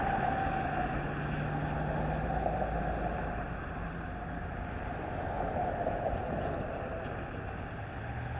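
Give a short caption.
A vehicle engine running, with indistinct voices now and then.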